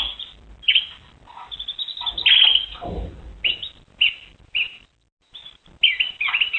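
Timbrado canary giving a series of short, sharp chirps and quick runs of notes, some in quick bursts, with gaps between them. A dull thump about two and a half seconds in, the loudest moment, is heard alongside a quick run of notes.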